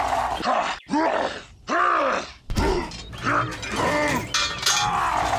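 Straining grunts and groans of a voice heaving at a heavy load: a quick series of short calls, about two a second, each rising and then falling in pitch. A brief harsh noise comes near the end.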